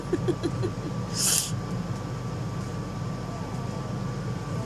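A woman's short laugh, a quick run of about six falling 'ha' pulses, then a brief high hiss about one and a half seconds in, over a steady low hum.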